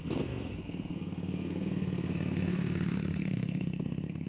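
Motorcycle engine running, growing louder to a peak about three seconds in and then easing off.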